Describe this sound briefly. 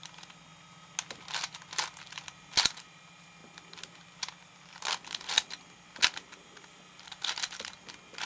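Plastic clicking and clacking of a V-Cube 5 (5x5 puzzle cube) as its layers are turned by hand, in irregular runs of quick moves with short pauses between them.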